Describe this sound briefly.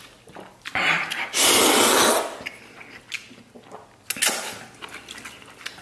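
A person slurping noodles, several loud wet sucks of noodles into the mouth.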